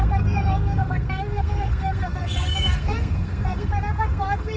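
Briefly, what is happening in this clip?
Auto-rickshaw engine and road noise heard from inside the open passenger cabin as a steady low rumble.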